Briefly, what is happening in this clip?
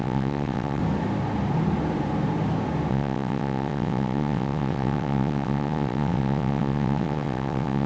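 Steady low background hum, unchanging throughout.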